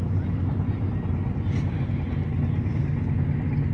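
A steady, low engine drone with no change in pitch.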